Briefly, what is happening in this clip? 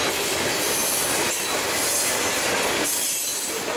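Freight cars of a mixed train (tank cars, boxcars and covered hoppers) rolling past close by: a loud, steady rush of steel wheels on the rails, with a few brief dips.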